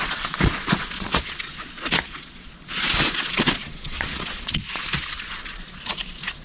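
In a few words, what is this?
machete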